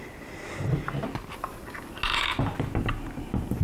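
Parts of an HK G36 rifle clicking and clinking as they are handled and fitted during reassembly, with a louder metallic clatter about two seconds in.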